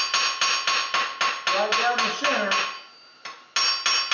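Forging hammer striking a hot mild-steel leaf on a JHM Shaper anvil in quick, even blows, about three or four a second, each with a metallic ring. The blows are planishing: they smooth out the hammer marks and, with the hammer tilted, raise a ridge down the centre of the leaf. The hammering breaks off for under a second about three seconds in, then resumes.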